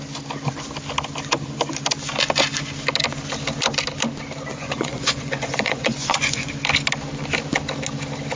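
Screwdriver working the metal mounting screws of a car-dashboard radio bay: scattered small metallic clicks and scrapes. A steady low hum runs underneath.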